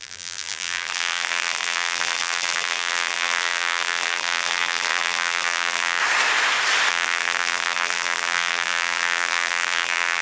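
Audience applauding. After a brief hush, the clapping swells over about a second and then holds steady.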